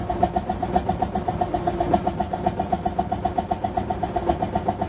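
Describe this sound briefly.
Vintage Renault tractor engine running steadily at idle, with an even, rapid beat of firing pulses.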